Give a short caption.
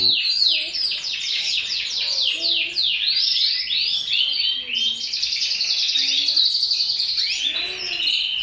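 Many caged canaries singing at once: fast trills and quick down-sweeping chirps overlap in a dense, high chorus.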